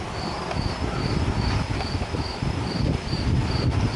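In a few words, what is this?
insect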